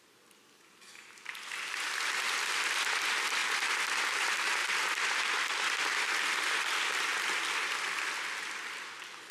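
Large audience applauding. The clapping starts about a second in, holds steady, then dies away near the end.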